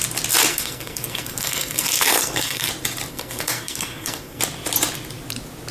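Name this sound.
card pack wrapper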